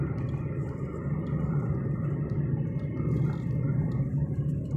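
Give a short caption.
Steady low rumble of a car's engine and tyres on the road, heard inside the moving car's cabin.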